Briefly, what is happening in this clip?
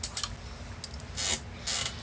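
A carbon fiber top plate being fitted onto a quadcopter frame by hand: scattered light clicks, taps and scrapes as the plate is set down, pressed and shifted into place.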